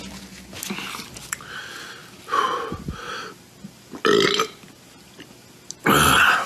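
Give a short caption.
A man burps several times during a heavy burger-eating challenge.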